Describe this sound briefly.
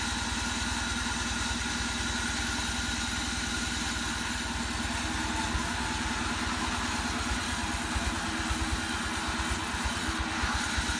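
Large vertical band saw running steadily and cutting mahogany boards.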